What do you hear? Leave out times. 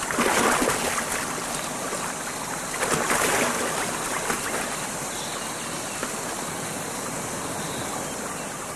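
River water running steadily.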